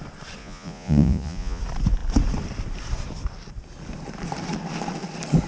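Wind buffeting the microphone in uneven gusts, with a strong gust about a second in, and a few scattered knocks and a thump near the end.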